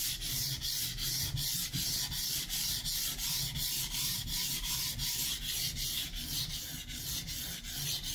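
Santoku blade stroked back and forth on a wet 1000-grit whetstone, steady scraping in even strokes, about three a second, while the edge is being sharpened on the medium-grit stone.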